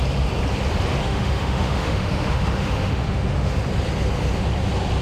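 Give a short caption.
Wind buffeting the microphone in a steady low rumble, with a faint steady hum underneath.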